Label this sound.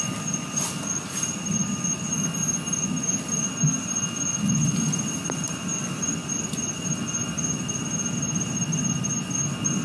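thunder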